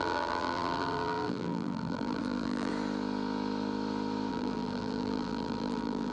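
2010 Yamaha WR250R's single-cylinder four-stroke engine running under way: the engine note climbs slowly, drops sharply about one and a half seconds in, then holds steady at cruising speed.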